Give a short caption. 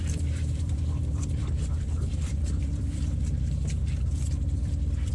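A fishing boat's engine running steadily, heard on deck as a low rumble with a constant drone, with scattered clicks and knocks of gear and footsteps on the deck.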